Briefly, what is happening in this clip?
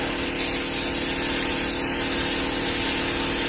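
Sandblaster spraying abrasive media with compressed air against a rusty steel pickup frame: a steady, loud hiss of air and grit.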